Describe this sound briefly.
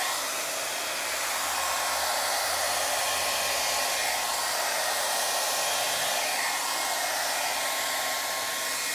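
Handheld hair dryer running steadily on its cool setting, blowing air over wet acrylic pour paint on a canvas.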